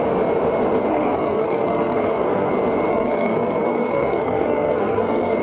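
Small EcoBlast AS50 AT hot blast furnace running under blast while being tapped: a loud, steady roar of air and fire, with a faint high whine held throughout.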